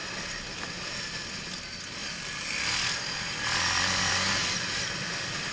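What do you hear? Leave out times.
Quad bike (ATV) engine running under way along a dirt track, heard together with a steady rush of wind noise; the engine's pitch rises and falls a little a few times.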